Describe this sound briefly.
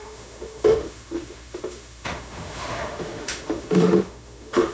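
Irregular knocks and clatter as a toddler tips and handles a large clear plastic jar against a plastic booster-seat tray, with small objects shifting inside it.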